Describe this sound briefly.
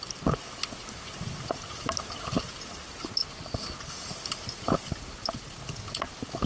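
Underwater sound picked up by a camera in a waterproof housing.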